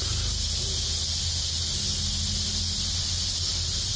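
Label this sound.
insects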